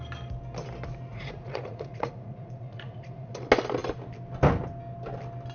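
Large ice cubes clinking and knocking as they are set into a cocktail glass with metal tongs, a few separate clinks spread out, then a louder clatter about two-thirds of the way through and one more knock soon after as the ice tub is handled.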